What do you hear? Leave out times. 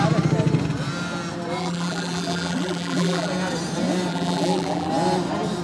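Small youth dirt-bike engines idling and running at low speed, with people talking over them.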